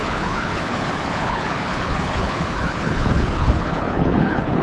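Steady rain falling on the street and roofs, with children's voices faintly in the background.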